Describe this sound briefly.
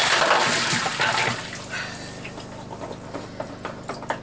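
Seawater gushing up through an open through-hull fitting in a sailboat's bilge while the paddlewheel speed sensor is pushed back into it.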